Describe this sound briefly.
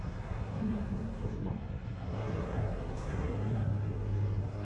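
City street traffic heard from a moving car: a steady low rumble of engines and road noise.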